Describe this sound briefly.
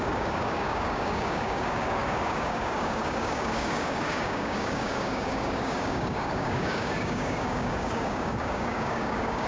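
Steady rumbling rush of riding noise, wind and road vibration, picked up by an action camera mounted on a moving bicycle.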